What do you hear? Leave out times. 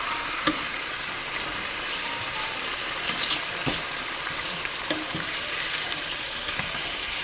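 Marinated pork galbi sizzling steadily in a frying pan, with metal tongs knocking and scraping against the pan now and then as the meat is turned.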